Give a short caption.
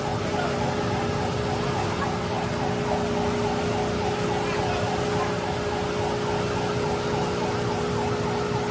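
Fire engine siren sounding as a steady tone over the continuous rushing noise of fire trucks running and spraying water.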